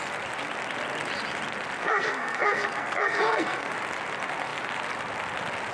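German Shepherd barking three times in quick succession, about half a second apart, during bite work.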